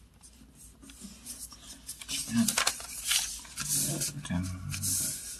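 A sheet of paper being folded and creased by hand on a wooden table: rustling and rubbing strokes, louder from about halfway through.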